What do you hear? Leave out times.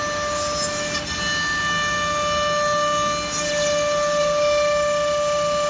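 Holztek Pro-R1V9 CNC nesting router's spindle cutting a board, a steady high whine over the rush of dust extraction.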